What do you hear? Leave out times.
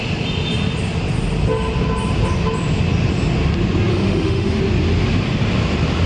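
Road traffic on a busy highway.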